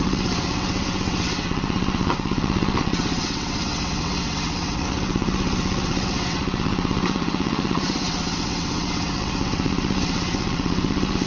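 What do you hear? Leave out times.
Engine-driven circular saw bench running steadily while its blade rips a log of kembang kantil (white champak) wood.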